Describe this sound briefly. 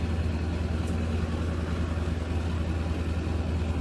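Mack V8 diesel truck engine pulling a trailer loaded with a bulldozer, heard from the load behind the cab with its twin exhaust stacks.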